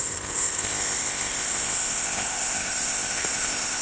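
A quiet steady electrical hum with a high-pitched hiss, and two faint clicks in the second half.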